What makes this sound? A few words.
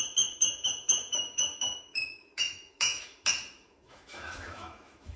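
tapping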